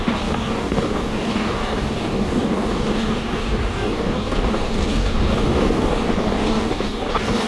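Mountain bike descending a soft, loamy dirt trail: tyres rolling and sliding on the loose dirt, with small knocks and rattles from the bike and wind rushing over the microphone. The noise swells a little about halfway through.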